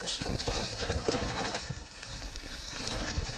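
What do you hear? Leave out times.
Mountain bike riding down a dry, leaf-covered dirt trail: tyres rolling and crunching over leaves and dirt, with the frame and drivetrain rattling over bumps in irregular surges.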